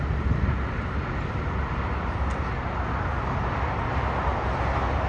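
Distant jet airliner engines on the landing roll: a steady, noisy rumble that grows slightly fuller in the second half.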